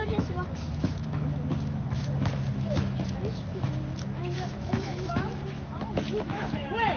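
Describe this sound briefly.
Indistinct voices in the background, with no clear words, over a steady low hum, with scattered light clicks and knocks.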